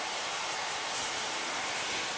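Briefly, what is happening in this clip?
Oxy-fuel cutting torch blowing its oxygen jet through thick steel: a loud, steady hiss.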